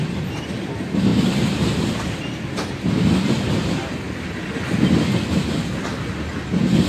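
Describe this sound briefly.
Freight train of tank cars rolling past.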